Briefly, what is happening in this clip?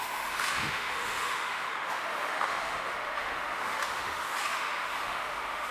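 Ice hockey in play, heard up close from the referee on the ice.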